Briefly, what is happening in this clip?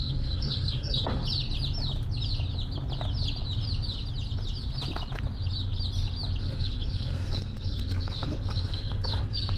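A brood of baby chicks peeping nonstop, many short high falling chirps overlapping one another. Now and then come soft taps from the cardboard egg tray as kittens nose at it.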